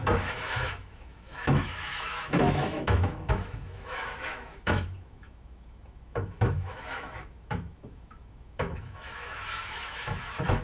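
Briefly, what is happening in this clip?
Dextrose priming solution being poured and stirred into a plastic bucket of beer. Several stretches of swishing, splashing liquid are separated by short pauses.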